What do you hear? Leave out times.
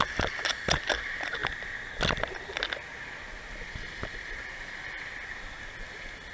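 Underwater clicks and rattling taps from a bucktail fishing rig, heard through the camera riding on it, as the rig is worked over a sandy bottom.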